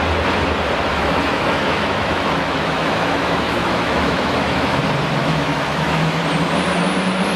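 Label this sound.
tractor engine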